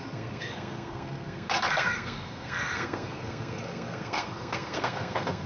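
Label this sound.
frying pan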